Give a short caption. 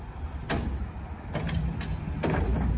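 Garbage truck engine running with a heavy low hum.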